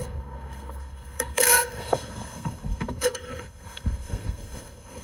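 Metal camp pot clanking as it is handled: one loud metallic clank about one and a half seconds in and a lighter clink with a short ring about three seconds in, with small knocks and rustling between.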